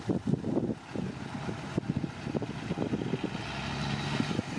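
Dump truck's diesel engine running at idle with its bed raised, an uneven low rumble.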